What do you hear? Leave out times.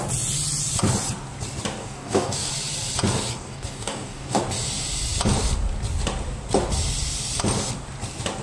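Single-lane hair-mask sachet packing machine running, its pneumatic cylinders giving out short bursts of air hiss again and again in a steady rhythm, with mechanical clicks at each stroke.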